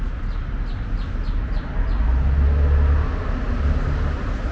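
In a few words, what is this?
traffic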